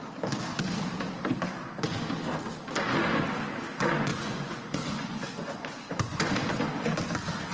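Basketballs bouncing and thudding irregularly on a wooden sports-hall floor and walls, with running footsteps.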